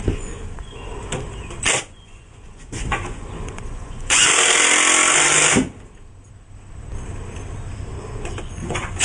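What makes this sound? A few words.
screw gun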